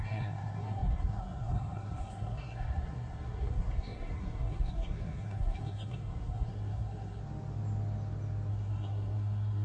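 Wind chimes ringing, several tones overlapping and slowly dying away, over a steady low hum. A few short high chirps from small birds come around the middle and once near the end.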